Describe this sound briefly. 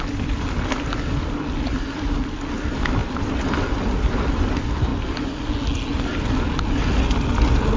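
Wind buffeting the microphone over the rumble of mountain bike tyres rolling down a dirt trail at speed, with scattered small clicks and knocks.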